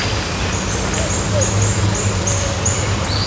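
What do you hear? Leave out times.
Wild birds chirping and calling, many short, mostly downward-sweeping chirps and whistled notes scattered throughout, over a steady low hum.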